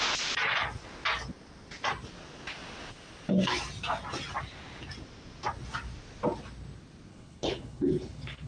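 Scattered short clicks and knocks of people handling papers and desks, with a brief rustle at the start and two louder thumps, about 3.5 and 7.5 seconds in.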